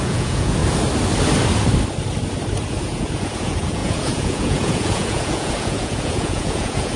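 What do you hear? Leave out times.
Steady rush of wind on the microphone and water, heard aboard a moving boat, with a faint steady hum underneath.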